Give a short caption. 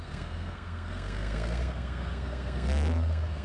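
Big diesel engines of tracked armoured vehicles idling and revving up and down again and again, with sharp clacks between the revs.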